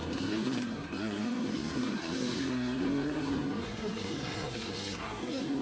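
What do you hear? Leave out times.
Yamaha YZ250 two-stroke dirt bike engine being ridden hard on a trail, its pitch climbing and dropping again and again as the throttle is opened and closed through the gears.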